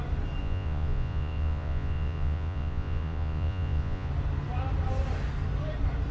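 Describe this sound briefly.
Petrol-station fuel dispenser running as it pumps gasoline into a car's tank, a steady low hum.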